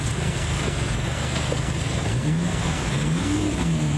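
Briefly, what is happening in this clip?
Daihatsu Charade G10's small three-cylinder petrol engine running steadily as the car drives, heard from inside the cab.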